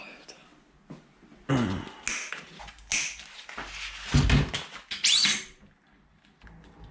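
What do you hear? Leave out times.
Irregular clicks, knocks and short rustles from mountain-bike parts being handled and fitted during assembly, with a few louder knocks.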